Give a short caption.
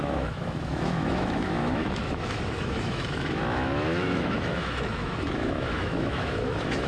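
Dirt bike engine revving up and down over and over as the throttle is worked while racing a hare scramble.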